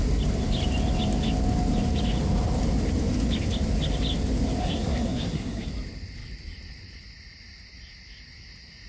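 Insects chirping in quick short calls over a low rumbling noise; the rumble fades out about two-thirds of the way through, leaving only a faint, steady high insect trill.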